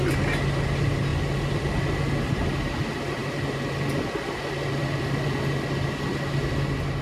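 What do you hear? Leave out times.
Ford F650 digger-derrick truck's engine running steadily.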